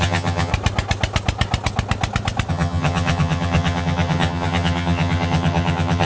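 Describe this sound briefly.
Công nông farm truck's single-cylinder diesel engine chugging with a rapid, even beat as the brick-laden truck drives along a rough dirt track.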